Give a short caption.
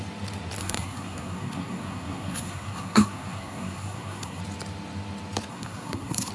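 Thin clear plastic photocard sleeves rustling and crinkling as cards are slid out and handled.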